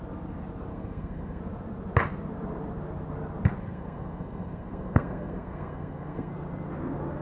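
Three sharp slaps of a beach volleyball struck by players' hands and forearms during a rally, about a second and a half apart, the first the loudest, over a steady low background hum.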